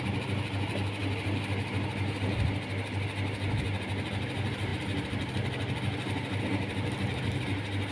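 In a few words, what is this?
hum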